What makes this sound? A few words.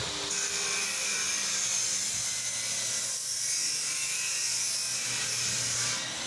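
power tool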